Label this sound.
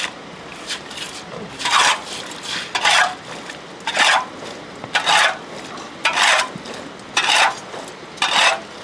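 shovel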